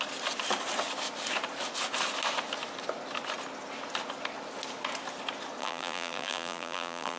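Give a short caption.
A cloth wiping and rubbing over a hard plastic toy truck, with irregular light clicks and knocks as the toy is handled and shifted about.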